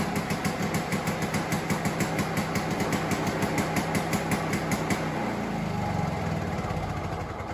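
Victa Commando two-stroke lawnmower engine running steadily on a freshly cleaned carburettor. About five seconds in its firing slows, and it winds down to a stop near the end.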